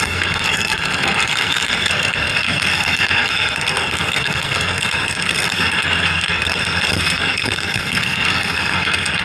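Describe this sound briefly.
Stick (shielded metal arc) welding on steel: the electrode's arc crackles and sizzles steadily.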